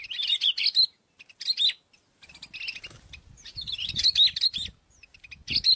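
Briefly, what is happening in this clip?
Sooty-headed bulbuls chirping in bursts of quick, bright calls with short pauses between.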